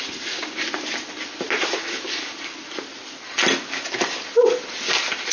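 Metal end fitting of a Ju-Ju-Be HoboBe bag's shoulder strap being handled and worked off the bag: quiet handling with a few sharp clicks, the loudest about three and a half seconds in.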